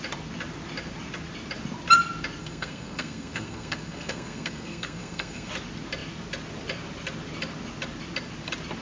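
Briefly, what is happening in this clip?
Antique Kienzle mantel clock movement ticking steadily, with a few louder knocks along the way.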